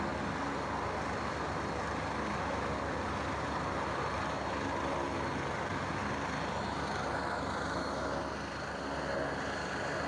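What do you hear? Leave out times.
Helicopter running on the deck with its rotors turning: a loud, steady turbine whine over continuous rotor noise.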